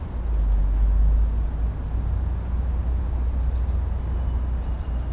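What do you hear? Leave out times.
A few brief bird chirps over a steady, uneven low rumble.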